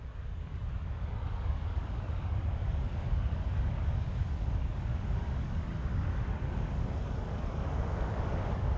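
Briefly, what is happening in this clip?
Boeing 737-800's twin CFM56-7B turbofan jet engines at takeoff thrust as the airliner lifts off and climbs away.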